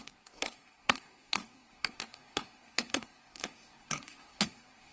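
A small child banging a plastic toy against the rim of a plastic kiddie pool: a steady run of sharp knocks, about two a second, that stops shortly before the end.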